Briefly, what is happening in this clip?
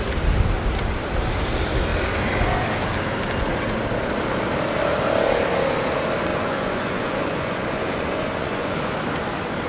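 Road traffic at a city junction: engines and tyres of passing cars and buses.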